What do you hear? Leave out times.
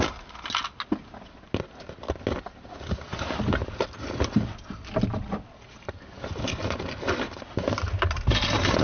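Rustling and metal clinks of a child's car-seat harness being handled and buckled, with many scattered clicks and a few louder rustles.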